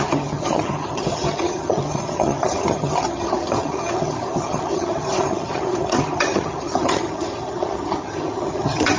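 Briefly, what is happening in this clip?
Steel spoon stirring black sesame seeds in a steel pan, scraping and clinking irregularly against the metal.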